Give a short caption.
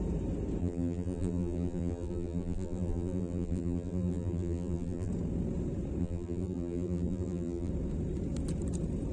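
Jet airliner cabin noise heard from inside the cabin: engines and rolling rumble as a steady, loud, deep rumble while the aircraft moves on the ground.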